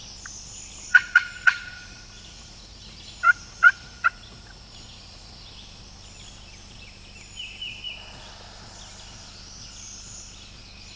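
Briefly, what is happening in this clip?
Turkey calling.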